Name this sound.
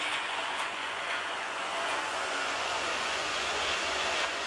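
mechanical lure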